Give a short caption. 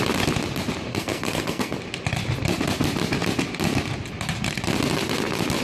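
Fireworks display in its closing barrage: aerial shells and ground fountains going off in rapid, nearly continuous bangs and crackling.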